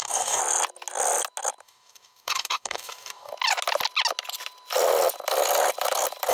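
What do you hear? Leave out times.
Hand file rasping in back-and-forth strokes on the metal of a VW Golf Mk3 front ABS sensor clamped in a bench vise, taking it down to set a 0.5 mm air gap to the ABS ring.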